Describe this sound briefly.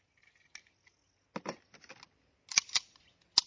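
Scattered metallic clicks and clacks of a 1911 pistol and its magazines and cartridges being handled at a table.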